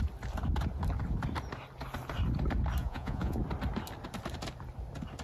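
A horse's hoofbeats on turf as it canters, a run of short irregular thuds over a low rumble.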